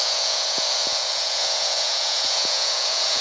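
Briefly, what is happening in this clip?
Steady static hiss from the speaker of a Uniden PRO-401HH handheld CB radio receiving empty 27 MHz AM channels.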